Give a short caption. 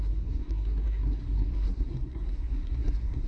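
Wind buffeting the microphone of a camera on a moving mountain bike, a loud steady rumble, with the tyres crunching and rattling over the loose gravel of a dirt road in many small clicks.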